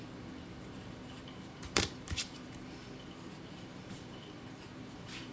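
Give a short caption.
A few sharp knocks from things being handled on a drawing desk.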